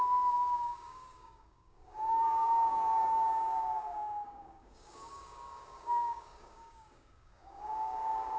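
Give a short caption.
Throat (overtone) singing.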